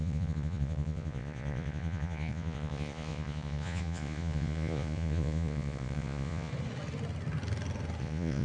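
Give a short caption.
Honda CB500F's parallel-twin engine running at low speed.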